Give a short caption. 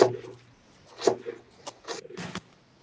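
A spoon stirring and tossing shredded napa cabbage and apple coleslaw dressed with sriracha mayo in a plastic container: irregular short wet scraping and crunching strokes.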